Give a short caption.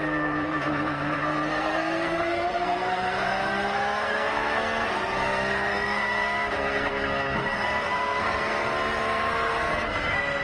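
Porsche 911 GT3 R's naturally aspirated flat-six race engine at racing speed, heard from inside the cockpit.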